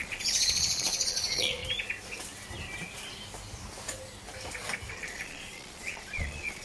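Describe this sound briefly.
Small birds chirping in short, scattered calls.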